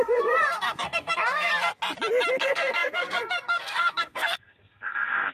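Goose honking over and over in quick arching calls, then cut off abruptly about four seconds in.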